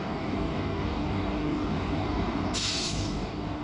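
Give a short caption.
Electric locomotive-hauled passenger train passing close by: a steady hum under the running noise of the locomotive and the clatter of coaches rolling past, growing louder as the train draws level.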